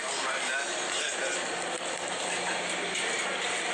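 Indistinct background voices and chatter over steady ambient noise, with a low steady hum in the second half.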